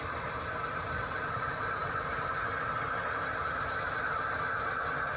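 HO scale model freight train running along the track: steady metallic rolling of the wheels on the rails, with a squealing tone that grows a little stronger toward the end.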